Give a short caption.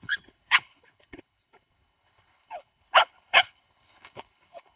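Dogs barking and yipping in short, high-pitched bursts while wrestling.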